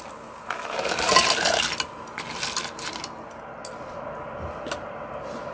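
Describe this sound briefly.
Ice cubes from a plastic ice cup clinking.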